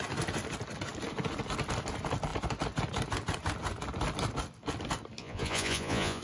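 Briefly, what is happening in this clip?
Plastic bag of shredded cheese crinkling and rustling as the cheese is shaken out onto a pizza, a dense run of small rapid ticks.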